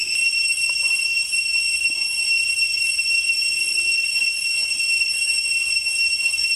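Steady high-pitched insect drone, with faint scrapes and light taps of a cleaver blade on crocodile hide.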